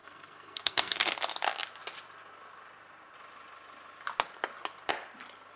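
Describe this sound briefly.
Objects being crushed under a car tyre.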